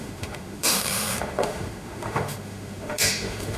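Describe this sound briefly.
Plastic cable ties being zipped tight through their ratchet heads: a series of short rasping bursts.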